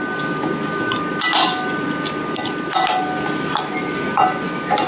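Metal spoon stirring a thick yogurt-and-spice marinade in a glass bowl, clinking against the glass about seven times, each clink leaving a short ringing tone.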